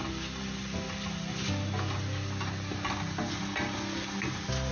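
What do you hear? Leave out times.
Chopped onions, green chillies and ginger-garlic paste sizzling in oil in a stainless steel kadai, stirred with a wooden spatula that scrapes and knocks against the pan now and then. They are being sautéed until the raw smell of the paste cooks off.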